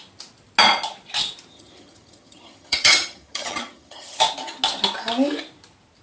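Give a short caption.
Kitchen utensils and containers knocking and clinking against a glass mixing bowl, a few separate sharp knocks, while salsa rosa is being added to the bowl.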